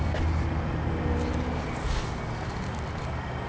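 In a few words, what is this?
passing vehicle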